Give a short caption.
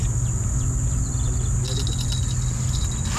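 Outdoor ambience: a steady low rumble under a thin, continuous high insect drone.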